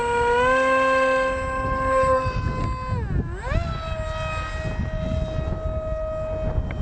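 Radio-controlled model MiG-35 jet's motor whining at high throttle, holding a steady note, then dipping and climbing back to a higher steady note about three seconds in as the throttle is worked, and fading out near the end. Wind rumbles on the microphone underneath.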